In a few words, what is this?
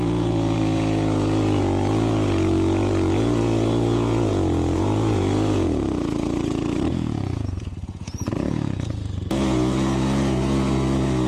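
motorcycle engine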